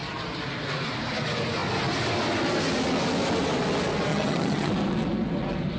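F/A-18 Hornet's twin jet engines as the fighter climbs steeply away, a loud rushing jet noise that swells to its peak midway and starts to fade near the end.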